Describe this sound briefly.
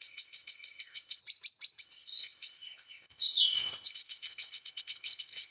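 Male brown-throated sunbird (kolibri kelapa) singing.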